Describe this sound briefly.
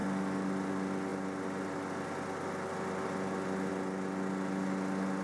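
A small engine running steadily at one even pitch throughout.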